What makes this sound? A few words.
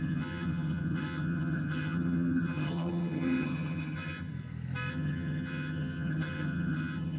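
car alarm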